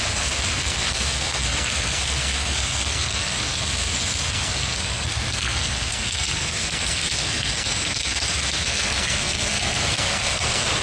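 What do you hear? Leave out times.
Heavy downpour: steady rain hissing on pavement, roofs and foliage, with a low rumble underneath.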